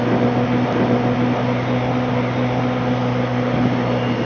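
Motorbike engine running steadily at cruising speed, an even hum that holds its pitch, over a steady rush of wind and road noise.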